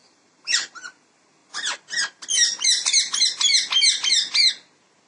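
Rose-ringed parakeet calling: two short high-pitched calls about half a second in, then a run of screechy calls that speeds up to about five a second and stops about four and a half seconds in.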